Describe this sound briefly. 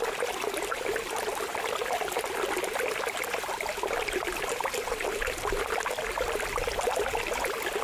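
Water rushing steadily through a narrow gap cut in a mud bank, splashing as it spills down.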